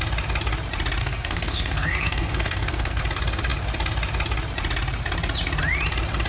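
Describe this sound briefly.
An engine running steadily.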